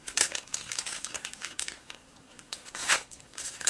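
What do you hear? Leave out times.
A plastic snack bag crinkling as a hand rummages in it, mixed with crisp crunching of the chips being eaten.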